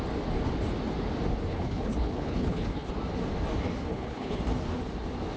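81-740 Rusich metro train heard from inside the car by the doors while running at speed through a tunnel: a loud, steady rumble of wheels on rail.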